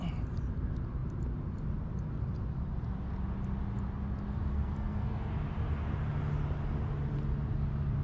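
Road traffic noise, a steady rumble, with a steady engine hum from about a third of the way in until near the end.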